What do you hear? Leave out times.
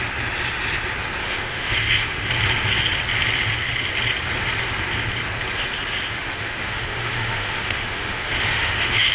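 Airflow rushing over the microphone of a paraglider's action camera during the descent: a steady wind rush with a low rumble, swelling slightly now and then.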